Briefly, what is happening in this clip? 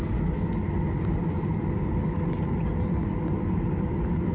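Steady low rumble inside the cabin of a Boeing 737-800 taxiing, its CFM56-7B engines at idle, with a faint steady hum over it.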